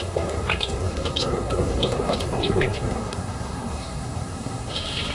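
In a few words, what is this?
pouring oil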